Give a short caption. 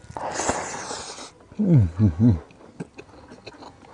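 Mouth sounds of a man eating rice and pork by hand.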